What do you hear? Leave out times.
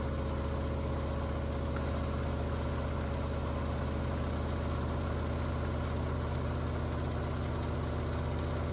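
LG DirectDrive front-loading washing machine running with a heavy carpet in the drum: a steady low hum, with a motor whine that slowly rises in pitch.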